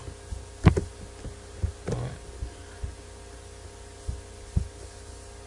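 A few clicks and soft thumps from a computer mouse and desk, with one sharp click about half a second in, over a steady low electrical hum on the microphone.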